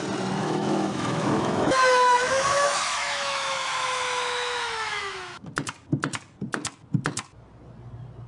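Compact router with a flush-trim bit running and cutting plywood paneling along a wall frame. It is a loud whine that sinks slowly in pitch under load and stops about five and a half seconds in. A quick run of about seven sharp clacks follows.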